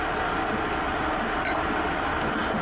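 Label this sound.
kitchen utensils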